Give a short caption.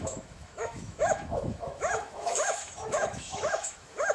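Young border collie barking rapidly in quick runs of short barks.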